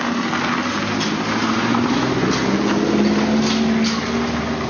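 A motor vehicle's engine running with a steady hum that grows louder toward the middle and eases off slightly near the end, as if passing close by.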